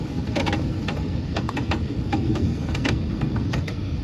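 Scattered raindrops ticking irregularly against glass, about twenty sharp ticks, over a low steady rumble.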